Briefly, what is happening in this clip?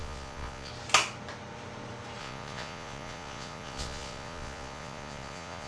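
Kitchen clatter: a few sharp clanks and clinks as a metal pot and a glass measuring cup are handled at the stove.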